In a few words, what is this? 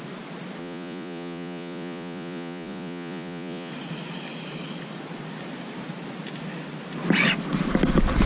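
fishing reel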